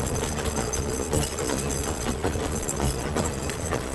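Talyllyn Railway narrow-gauge carriage running along the line, heard from inside: a steady low rumble with frequent irregular knocks and rattles from the wheels and the carriage on the track.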